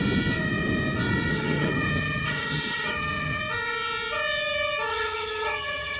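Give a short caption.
German two-tone emergency siren (Martinshorn) on ambulances, alternating between a high and a low note over engine and road noise.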